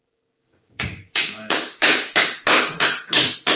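Slow, even hand clapping, about three claps a second, starting about a second in.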